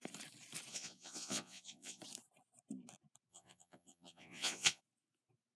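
A folded paper coupon handled and opened by hand: irregular rustling and crinkling of the paper, with a sharp paper snap near the end.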